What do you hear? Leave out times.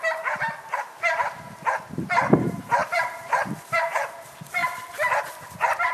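Hunting dog barking at a standing moose.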